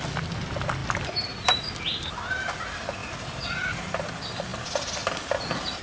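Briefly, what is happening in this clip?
Sweet potatoes handled in a metal pot of water.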